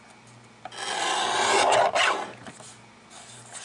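Fiskars paper trimmer's blade carriage drawn along its rail, slicing a thin sliver off a sheet of paper: a scratchy rasp of about a second and a half that grows louder toward its end, then a faint brief rustle.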